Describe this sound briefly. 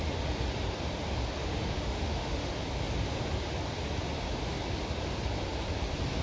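Steady rushing noise of a nearby waterfall, even and unbroken, with a deep rumble underneath.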